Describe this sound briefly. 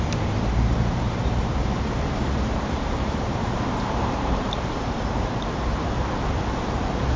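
Steady city road traffic.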